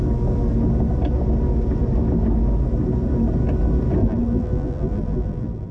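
Linde H20 forklift running steadily, with a low engine rumble and a steady whine from the drive over it. The sound drops away quickly near the end.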